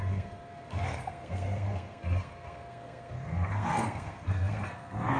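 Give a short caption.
Huskies play-growling while they wrestle: a run of short, low growls in quick, irregular succession.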